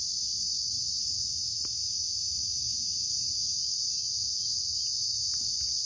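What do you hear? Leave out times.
A steady, unbroken high-pitched insect chorus.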